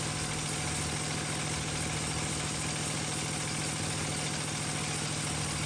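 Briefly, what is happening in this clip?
Band sawmill running steadily, its blade ripping lengthwise through a large timber log: a constant machine hum with several steady tones and no breaks.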